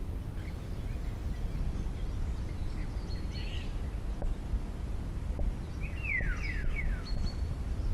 Gmina Lubiszyn, Polen - Palace
At a beautiful former hunting palace in the midst of the woods, a bird with a peculiar cry sang for us.
Poland, 27 July 2013, 17:00